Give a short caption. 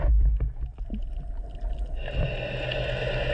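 A passing boat's motor and propeller heard underwater: a loud, steady drone over a low hum.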